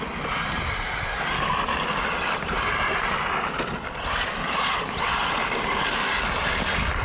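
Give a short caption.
Electric 1:10 RC rally car driving over wet, rough asphalt: a shifting whir and tyre hiss, with irregular clicks and knocks as the chassis rattles over cracks and bumps.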